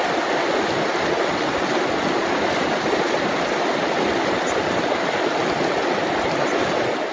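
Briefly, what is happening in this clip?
Shallow, fast mountain stream rushing over rocks.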